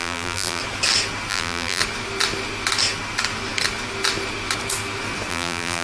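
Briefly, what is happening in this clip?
Small curved embroidery scissors snipping away excess fabric close to the stitching on a hooped piece: a string of faint, irregular clicks over a low steady hum.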